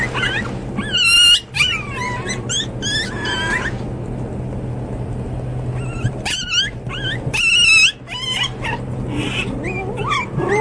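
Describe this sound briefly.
A litter of Pomeranian puppies yipping and whimpering, many short high squeaky cries over a steady low hum.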